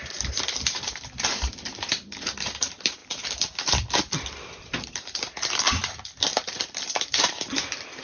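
Wrapper of a Topps baseball card pack crinkling and tearing as it is handled and pulled open, in a rapid crackle of small sharp sounds.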